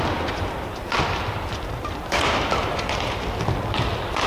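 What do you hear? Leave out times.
Badminton rally.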